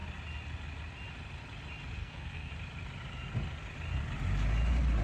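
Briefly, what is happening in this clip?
Loaded dump truck's diesel engine running.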